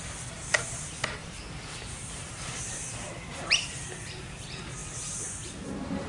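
Outdoor ambience with a few short bird chirps and clicks over a steady low background, and a high hiss that swells and fades about once a second.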